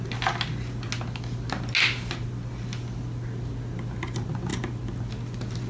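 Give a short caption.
Small plastic clicks and rattles of micro USB cable plugs being pulled out and pushed into their sockets and the cable being handled.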